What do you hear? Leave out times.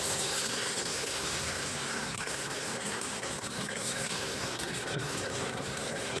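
Batter-coated paneer pakodas deep-frying in hot oil.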